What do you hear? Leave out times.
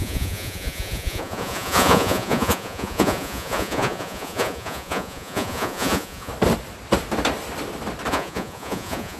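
Irregular knocks, taps and rustling of gear and cloth being handled.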